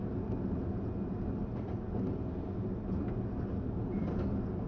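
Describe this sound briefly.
Taiwan Railway EMU700 electric commuter train running, heard from inside the car.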